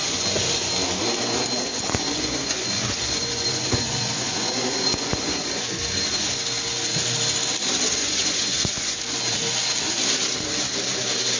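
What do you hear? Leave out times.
Bissell PowerForce bagless upright vacuum running on carpet while it is pushed back and forth: a steady motor whine with rushing air, its lower pitch wavering slightly.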